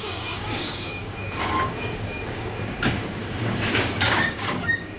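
Heritage steam train's old passenger carriages rolling past on the track, a steady rumble with sharp clanks from the wheels and couplings about one and a half, three, and four seconds in.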